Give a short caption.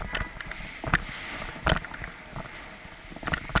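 Wind rushing and buffeting over an action camera's microphone while a paraglider wing is kited overhead.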